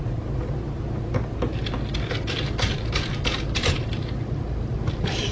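Small clicks and taps of a tool and small parts being worked inside an opened Mac mini, a quick run of them in the middle, then a brief rattle and a soft knock as a part is set down on the desk.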